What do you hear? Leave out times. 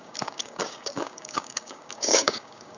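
Close-up wet mouth sounds of a person eating saucy instant noodles: chewing and short slurps in an irregular run.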